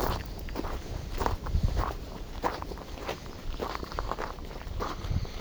Sound effects > Human sounds and actions
20250511 1922 walk on grass and gravel phone microphone
walk on grass and gravel